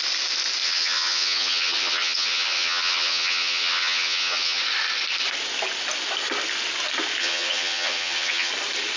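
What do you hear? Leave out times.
Marinated chicken pieces shallow-frying in hot coconut oil in a kadai: a steady sizzle full of small crackles and pops.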